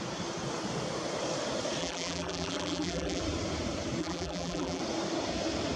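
Boeing 787 airliner's turbofan engines running at taxi power as the jet rolls slowly past, a steady jet rumble with a low hum underneath that grows slightly louder about a second in.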